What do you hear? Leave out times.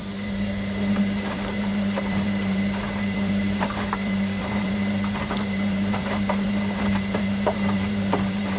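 Hoover Vision Dynamic front-loading washing machine (DYNS 7144 DIX) tumbling its main wash.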